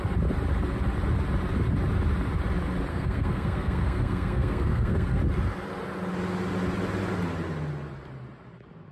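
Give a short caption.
A 20-inch House To Home box fan running close to the microphone, a steady rush of air with a motor hum and its airflow buffeting the microphone.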